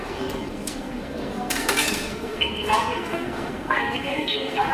Varese, Norditalien, Ausfahrt Tiefgarage
Varese, Einkaufzentrum, Ausfahrt à la Italia, Varese, ein Eldorado für Schokolade und ein Spaziergang in den Arkaden